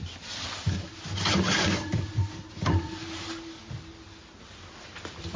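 Old refrigerator door being handled and opened: scattered knocks and rattles, a clink with a brief ring about two and a half seconds in, and a loud sharp click of the door's mechanical latch near the end.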